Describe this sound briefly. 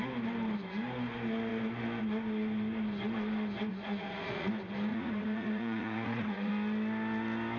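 Renault Clio 3 F2000 rally car's 2-litre four-cylinder engine heard from the cockpit, pulling hard on a tarmac stage. The revs keep climbing and falling through gear changes.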